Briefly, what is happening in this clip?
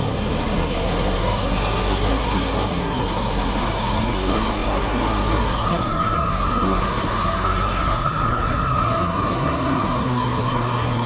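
Loncin LX300 enduro motorcycle's 292 cc single-cylinder engine running under way, its note rising and falling several times with throttle and gear changes.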